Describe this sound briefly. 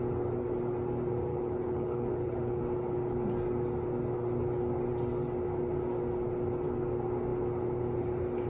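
Steady mechanical hum with a fixed low tone.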